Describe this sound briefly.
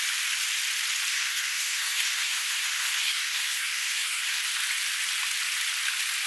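Water running and splashing steadily down a rock face in a small cascade.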